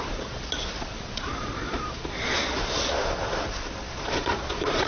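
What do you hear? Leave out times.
Hand stitching through an old leather boot bottom.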